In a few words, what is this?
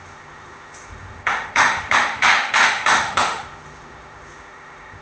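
tapping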